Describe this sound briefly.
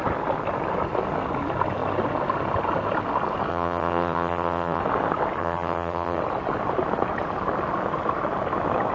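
Water in a shallow muddy stream making a steady bubbling rush with many small splashes, while hands work a fishing net in it.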